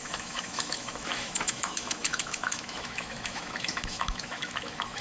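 Puppies lapping water from a plastic tub: a quick run of wet lapping clicks, thickest in the middle, with a couple of dull knocks about four seconds in.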